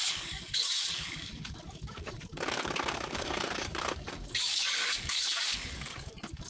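Angle grinder biting into the rusty steel of a 1954 VW bus's front frame in four bursts of harsh grinding over the first six seconds, the longest about a second and a half; after that only the lower running noise is left.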